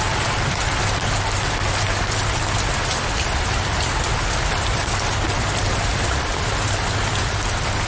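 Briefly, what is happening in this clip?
Steady downpour of rain, with a constant low rumble underneath and now and then a single sharper drop or tick.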